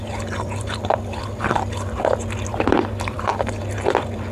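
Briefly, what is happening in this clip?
Baked clay pot being chewed.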